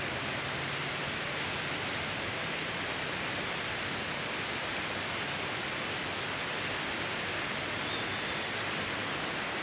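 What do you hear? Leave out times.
Steady rushing of a wide, muddy river in flood, its fast current producing a continuous noise of water.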